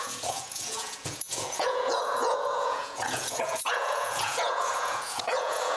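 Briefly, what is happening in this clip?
Young English bulldog barking in long, drawn-out runs with short breaks between them.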